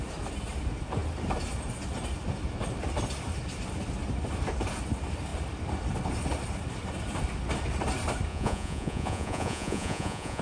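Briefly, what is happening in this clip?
Passenger train running slowly, heard from on board: a steady low rumble with wheels clattering over rail joints.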